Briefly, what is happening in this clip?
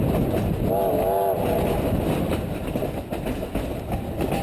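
Durango & Silverton narrow-gauge steam train running.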